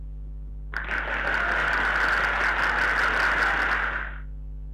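Steady electrical mains hum. About a second in, a loud burst of rushing noise starts suddenly, holds for about three seconds, then fades out.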